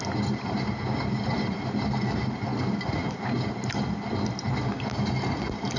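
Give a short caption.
Front-loading washing machine running an empty cleaning wash: the drum turns and water sloshes and churns inside it over a steady low motor hum.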